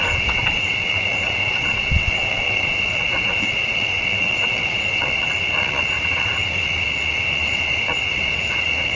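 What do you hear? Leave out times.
A steady night insect chorus: a continuous high, even trilling that does not change.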